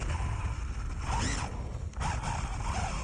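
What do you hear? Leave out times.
Electric RC car's motor whining, its pitch rising and falling with the throttle.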